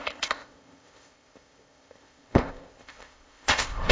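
A wooden spoon clinks a few times against a stainless-steel bowl as a sauce is stirred, then a single knock about halfway through. Near the end come two loud clacks from a portable gas stove as its knob is turned to light the burner under the pan.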